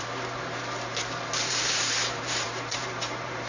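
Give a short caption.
Kitchen handling sounds.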